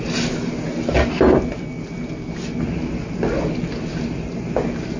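A spoon stirring vegetables in gravy in a metal pot, scraping and knocking against the pot, with two sharper knocks about a second in and a few lighter ones later, over the faint steady sound of the stew simmering.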